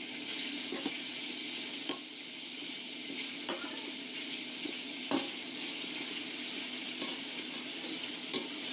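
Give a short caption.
Crayfish pieces sizzling in butter and olive oil in a stainless steel wok, with a steady hiss, while a metal spatula tosses them, clinking and scraping against the wok now and then.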